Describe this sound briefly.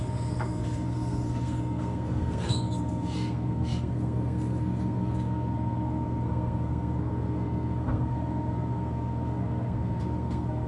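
Delta elevator car running, heard from inside the cab: a steady low hum with a thin, constant high whine, and a few faint clicks and rattles.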